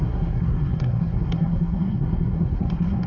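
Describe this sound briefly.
An engine idling steadily, with a few light clicks.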